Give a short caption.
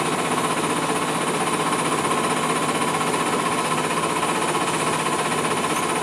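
A small boat's engine running steadily at an even pitch, driving the boat across the water.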